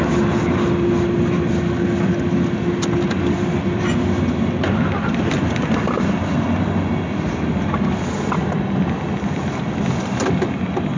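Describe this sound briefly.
The last freight cars of a long freight train rolling past, steel wheels running on the rails with scattered sharp clicks and knocks.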